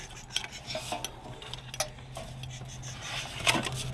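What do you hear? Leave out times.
A bunch of keys jangling and clinking in hand at a metal cluster mailbox.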